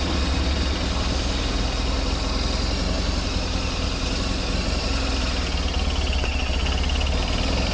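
Motorcycle engine running steadily at low speed, heard from the rider's seat.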